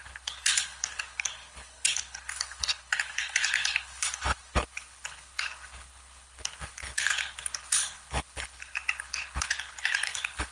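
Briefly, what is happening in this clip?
Computer keyboard typing in several bursts of quick keystrokes with short pauses between them, over a steady low hum.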